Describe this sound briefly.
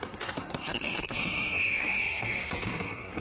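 Aerial fireworks going off in a rapid barrage of sharp bangs and shell bursts.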